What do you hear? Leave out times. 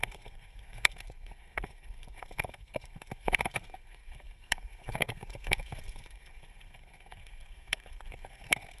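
Mountain bike rolling down a rocky gravel singletrack: tyres crunching over loose stones, with irregular sharp clatters and knocks as the bike jolts over rocks.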